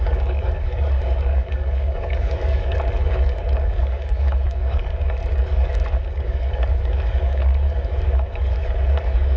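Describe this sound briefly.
Loud, steady low rumble of wind and road vibration on the microphone of a camera mounted on a road bike's handlebars while riding, with scattered small clicks and rattles.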